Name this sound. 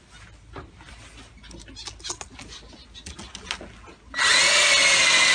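drill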